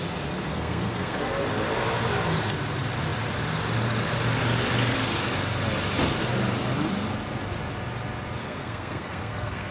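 Steady road traffic noise with a low engine hum, swelling slightly as vehicles pass near the middle.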